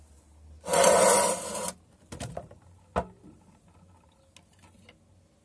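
Handling of a metal angle grinder stand: one loud rubbing scrape lasting about a second, then a few light clicks and a single sharp knock, with faint ticks near the end.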